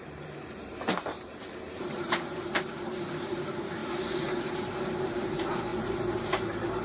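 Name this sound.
chiropractic adjustment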